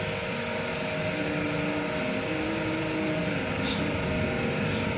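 Steady machine hum with a few held tones and a hiss above it, with one short, sharper hiss about four seconds in.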